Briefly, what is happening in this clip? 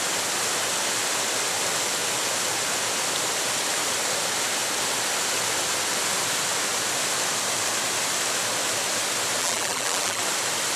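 Mountain creek rushing and splashing over boulders in small cascades, a steady unbroken noise.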